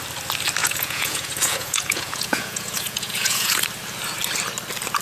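A person biting into and chewing a stewed beef hoof held in the hands. Wet mouth smacks and irregular clicks, three of them sharper than the rest.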